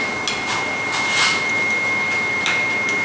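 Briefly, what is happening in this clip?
Oyster knife prying at oyster shells held in a cloth on a plastic cutting board: scattered sharp clicks and knocks, about half a dozen, over a steady high-pitched whine and hiss.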